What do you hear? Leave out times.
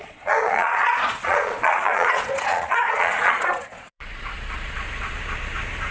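A Belgian Malinois and a small shaggy dog play-fighting.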